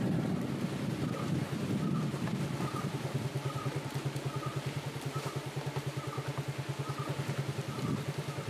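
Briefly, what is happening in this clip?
Rumbling wind and handling noise on a handheld phone microphone, loud and uneven.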